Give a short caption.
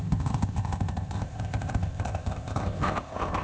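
Off-road race vehicles' engines running in a staging line, a steady deep rumble.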